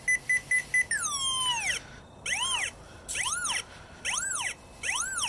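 Pipehorn 800-HL locator's audio tone as the receiver traces a buried wire carrying an induced 480 kHz signal. It starts as rapid beeps at one pitch, about five a second, then glides down and becomes a tone that rises and falls in pitch about once every 0.8 s, four times, as the receiver sweeps back and forth over the line.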